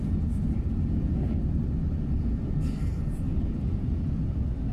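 Steady low rumble inside the cabin of an Airbus A380 with Rolls-Royce Trent 900 engines rolling along the ground after landing: engine and wheel noise.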